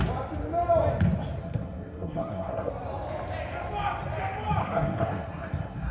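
A soccer ball is kicked twice: two sharp thuds about a second apart near the start, with players' voices calling around them.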